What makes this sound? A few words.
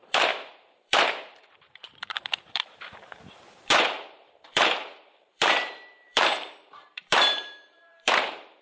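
pistol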